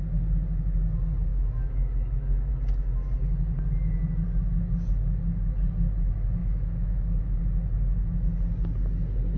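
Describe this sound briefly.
Steady low rumble of a car's engine and road noise heard from inside the cabin as it creeps through slow traffic.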